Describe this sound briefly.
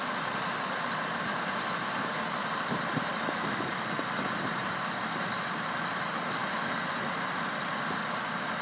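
Heavy diesel engines running steadily as a tractor-drawn high-dump cart empties into a semi's silage trailer and is lowered again.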